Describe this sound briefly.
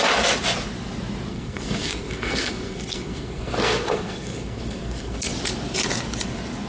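Baseball cards being handled and sorted by hand on a table: a string of small clicks and flicks, with a few louder paper-like swishes.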